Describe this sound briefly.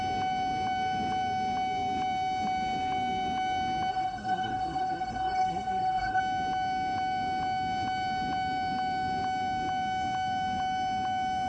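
Two railway level-crossing alarms sounding together, one a loud, unbroken ringing tone over a fast, regular pulse, while an electric commuter train rumbles past.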